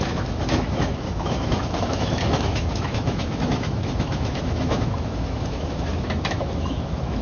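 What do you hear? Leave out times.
A crowd of domestic pigeons jostling on a tray.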